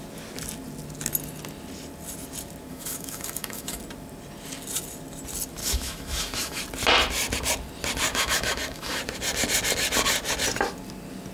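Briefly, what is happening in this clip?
Chef's knife chopping red chilli and button mushroom on a wooden cutting board.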